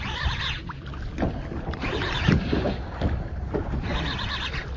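Water slapping against the hull of a small boat in irregular surges, over the steady rumble of wind on the microphone.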